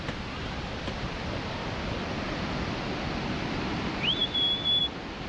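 Steady rush of falling water from the Pailón del Diablo waterfall. About three and a half seconds in, a short whistle rises and then holds one high note.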